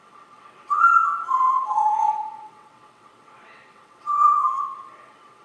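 African grey parrot whistling: a run of short notes stepping down in pitch, then a second, shorter falling whistle a few seconds later.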